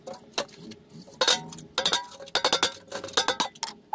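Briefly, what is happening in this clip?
A hammer striking a rusty axe head: a quick, irregular run of sharp metallic clinks and taps.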